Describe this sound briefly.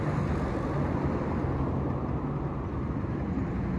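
Motorcycle riding along, a steady engine hum under wind and road noise.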